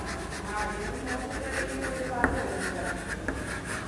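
Chalk writing on a chalkboard: a run of short scratching strokes, with one sharper tap about two and a half seconds in.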